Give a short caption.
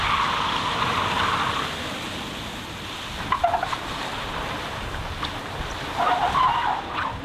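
Tatra truck driving on a wet skid pad: engine running under a noisy wash of tyres and water.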